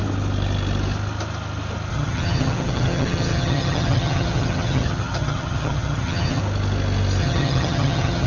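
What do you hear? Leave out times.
Heavy diesel engines of a crawler bulldozer and small dump trucks running steadily.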